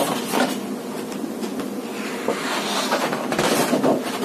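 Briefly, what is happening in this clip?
Soft rustling and handling of a large hardcover picture book's paper pages being turned.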